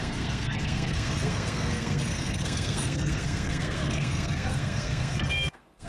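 Busy street traffic: cars and motorcycles running, with voices in the background. A brief horn toot comes near the end, just before the sound cuts off suddenly.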